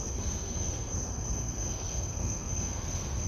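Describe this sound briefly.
Crickets chirping in a steady, unbroken high trill, over a faint low background rumble.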